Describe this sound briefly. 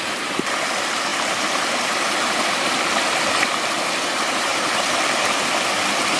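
A shallow, rocky mountain stream rushing and rippling over stones in a steady wash of water noise, its level changing abruptly a few times.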